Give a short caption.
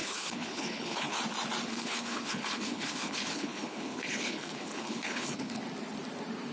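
Kitchen knife cutting through a stuffed chapati roll on a plate.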